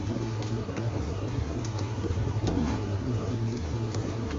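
Newborn kittens shuffling against their nursing mother cat on the cloth bedding of a cardboard box: a few faint, scattered soft ticks and rustles over a steady low room hum.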